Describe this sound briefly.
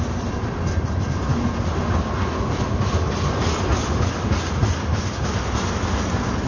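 Freight train of tank cars rolling steadily past, a continuous low rumble of steel wheels on rail with scattered clicks as the wheels pass over the track.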